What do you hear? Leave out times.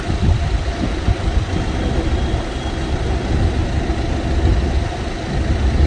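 A waiting car's engine idling steadily, with a low rumble and a few louder moments.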